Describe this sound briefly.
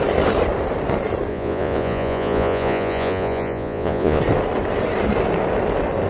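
Freight train cars, mostly covered hoppers, rolling through a curve: a steady rumble of steel wheels on rail.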